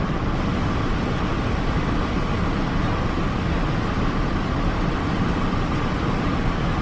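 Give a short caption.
Steady cockpit noise of a Cessna Citation XLS business jet on final approach and landing: an even rush of airflow and engine sound, with a faint steady mid-pitched tone under it.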